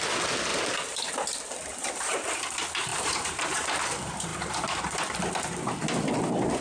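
Hailstones striking a vehicle's roof and windshield in irregular sharp clicks and taps, several a second, over a steady hiss of rain.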